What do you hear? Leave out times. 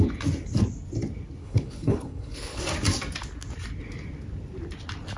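Puppy rummaging among sticks and papers to pull out his chew toy.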